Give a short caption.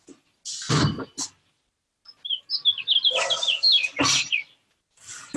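Small birds chirping.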